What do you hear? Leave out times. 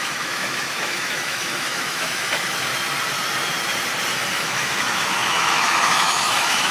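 Model railway goods train running round curved track, its wheels rattling on the rails.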